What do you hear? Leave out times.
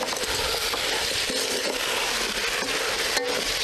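Chicken pieces and spice paste sizzling in an aluminium pot as a metal ladle stirs them, with a few sharp clinks of the ladle against the pot.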